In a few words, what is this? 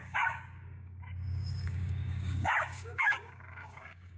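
dog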